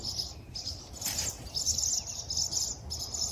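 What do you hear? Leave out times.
Swallows twittering.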